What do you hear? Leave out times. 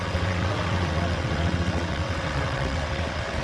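Double-decker bus under way, heard from inside the passenger cabin.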